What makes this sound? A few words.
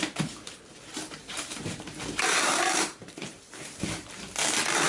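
packing tape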